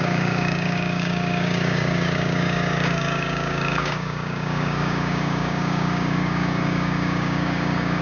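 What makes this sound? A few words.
log splitter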